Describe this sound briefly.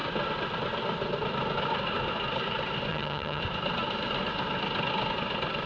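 JENZ HEM 593-R truck-mounted wood chipper running under load, chipping poplar logs fed in by its crane.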